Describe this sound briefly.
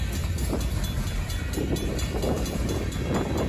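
Union Pacific freight train of covered hopper cars rolling past close by: a steady low rumble of wheels on rail, with uneven surges of rattling and clanking from the cars and trucks.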